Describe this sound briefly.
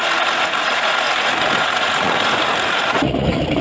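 Roller coaster train running along its track, a steady rumble mixed with rushing wind.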